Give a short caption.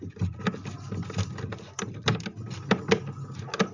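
Screwdriver turning out a screw from a small bracket on the freezer's back wall, with a run of irregular small clicks and scrapes of metal on the screw head.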